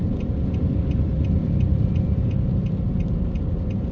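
Steady rumble of a car's engine and tyres on a wet road, heard from inside the cabin, with a faint, regular ticking about two or three times a second.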